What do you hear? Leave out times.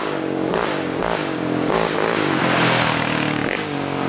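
Yamaha Raptor 700R ATV's single-cylinder engine approaching at full throttle, its revs climbing again and again and breaking off sharply at each gear shift.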